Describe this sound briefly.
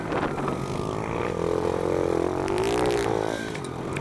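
Small four-stroke single-cylinder pit bike with an FMF exhaust, ridden hard around a dirt track: the engine revs rise and fall over and over as it accelerates and backs off, with scattered knocks from the bumps.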